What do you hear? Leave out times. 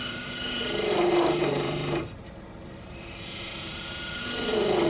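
Beading tool cutting into a wooden disc spinning on a lathe, rocked into one bead after another.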